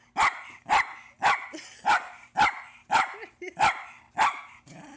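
West Highland white terrier barking repeatedly at an interactive toy dog, a steady run of about nine barks, roughly two a second.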